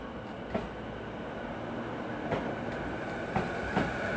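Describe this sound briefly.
JR East E233-series electric commuter train pulling out from the platform. Its motor whine rises in pitch as it gathers speed, and its wheels click over the rail joints.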